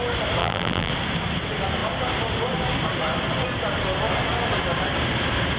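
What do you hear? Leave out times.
Loud, steady railway-station platform noise around a standing EF510 electric locomotive: an even rushing hum from the locomotive and station.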